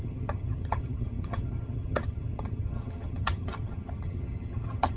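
Light, irregular clicks and taps of a screwdriver and fingertips on the plastic bottom cover of an HP EliteBook laptop as its case screws are undone, about a dozen in all, over a steady low hum.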